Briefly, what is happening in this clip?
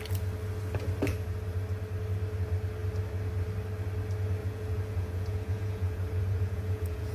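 Hot boiled water being poured into a bowl, over a steady low hum.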